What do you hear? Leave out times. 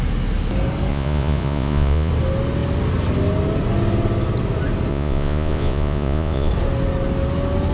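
Heard inside the cabin: the Cummins ISL diesel of a 2008 New Flyer D40LFR bus idling steadily while the bus stands.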